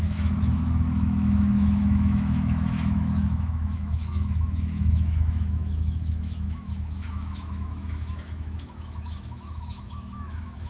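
A steady low rumble, like a motor or distant traffic, with birds chirping over it, the chirps busier in the second half.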